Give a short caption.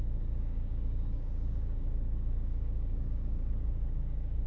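Opel Zafira 2.0 DTI four-cylinder turbodiesel idling steadily, heard from inside the cabin.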